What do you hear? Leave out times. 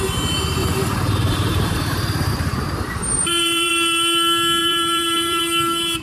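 Vehicle horn sounding in street traffic.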